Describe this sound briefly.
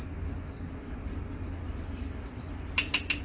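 Glassware clinking as a glass pouring vessel knocks against the mouth of a 250 ml glass Erlenmeyer flask while ethanol is poured in.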